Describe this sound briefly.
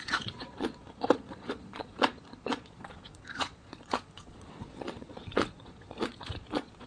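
Close-miked chewing: a steady run of wet mouth clicks and smacks as thick cooked cuttlefish and rice are eaten.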